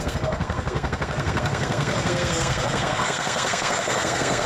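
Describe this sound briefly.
Boeing Chinook HC Mk2/2A tandem-rotor helicopter, its twin rotors beating out a rapid, steady thudding.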